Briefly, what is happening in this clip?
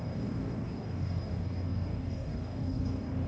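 Steady low diesel hum of a standing train.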